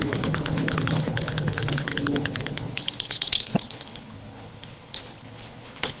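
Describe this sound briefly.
Metal spoon stirring and scraping thick paint in a small glass cup: rapid light clicks and taps against the glass, with a rising scraping tone as the paint is scooped out.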